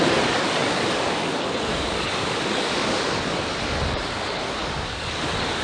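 Steady rushing wash of ocean surf, with some wind on the microphone.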